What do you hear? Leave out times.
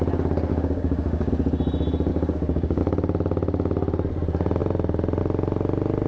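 A single-cylinder motorcycle engine runs at low speed with an even, rapid pulse as the bike pulls away and rolls slowly.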